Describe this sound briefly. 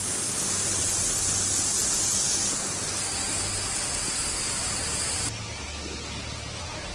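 Heavy rain pouring down.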